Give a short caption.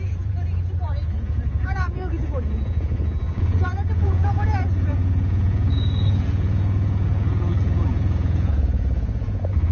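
Auto-rickshaw engine running under way, a steady low drone heard from inside the open cabin.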